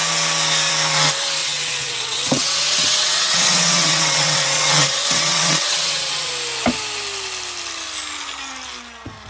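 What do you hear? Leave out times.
Angle grinder with a sanding disc running against pallet wood: a steady high motor whine with a rasping rush, the pitch sagging slightly each time the disc bites.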